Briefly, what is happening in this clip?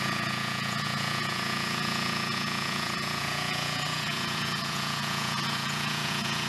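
Unimat 1 toy machine's small electric motor running a drill bit into a block of wood, with a steady whine.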